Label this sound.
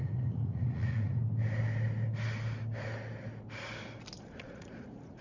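breathing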